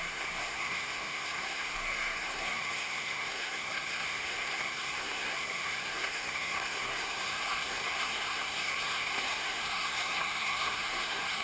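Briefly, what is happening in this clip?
Whitewater rapid rushing steadily: churning water pouring over rocks, heard close up as an even, unbroken rush.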